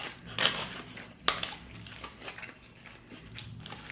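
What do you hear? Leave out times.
Close-miked eating sounds: chewing, with a few sharp clicks of utensils against the dish now and then.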